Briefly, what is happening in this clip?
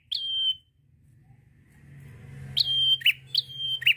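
A caged tailorbird (the 'prenjak kepala merah' of Indonesian bird keepers) singing in runs of two to four loud, sharp notes that each drop in pitch, with short pauses between runs.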